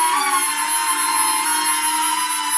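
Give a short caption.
Air Hogs Millennium Falcon toy quadcopter's small electric motors and propellers whining in flight, the pitch wavering up and down as the throttle is worked.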